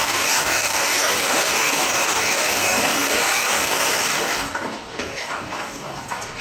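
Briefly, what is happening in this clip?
Water running steadily into a container, filling dogs' water bowls.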